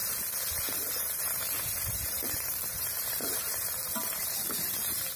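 Sliced onions sizzling steadily in hot mustard oil in a kadhai, frying toward light brown, with a slotted metal ladle now and then scraping as they are stirred.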